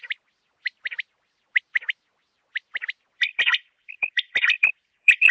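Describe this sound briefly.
Quail calling: short, sharp notes repeated in quick clusters.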